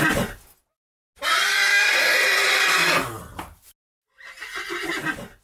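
Horse whinnying three times in a row, the middle whinny the longest, each with a falling pitch.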